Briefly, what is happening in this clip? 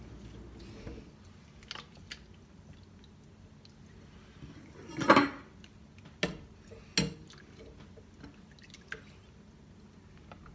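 Scattered drips and small splashes of hot water and the soft squish of warm mozzarella curd being worked by hand and handled with a slotted spoon in a pot of hot water. A few sharper clicks and knocks come through.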